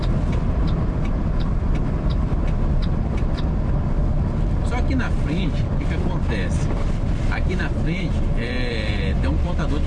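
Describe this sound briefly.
Steady in-cab drone of a Mercedes-Benz Atego 3030 truck driving at highway speed on a wet road, engine and tyre noise running together without a break.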